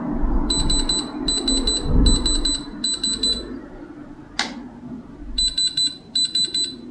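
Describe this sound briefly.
Handheld Diamond Selector II thermal diamond tester beeping as its probe is pressed against a white stone.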